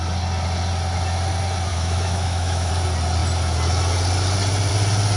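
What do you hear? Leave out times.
John Deere 4320 tractor's turbocharged six-cylinder diesel engine running steadily under load, pulling a field plow through the soil.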